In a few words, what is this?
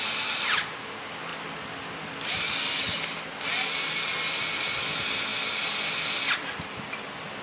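power ratchet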